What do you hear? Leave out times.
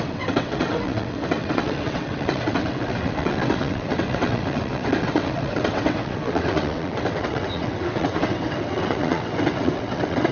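Freight wagons loaded with steel coils rolling past close by, a steady rumble with the wheels clicking over rail joints.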